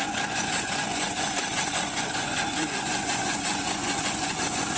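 Yamaha RX-1 snowmobile's 998 cc four-cylinder four-stroke engine idling steadily, just after its four carburetors were cleaned and refitted to cure missing and flooding.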